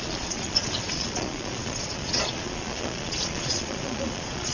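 Vinegar poured from a plastic bottle into a wok of cooking chicken: faint liquid trickling with scattered small drips.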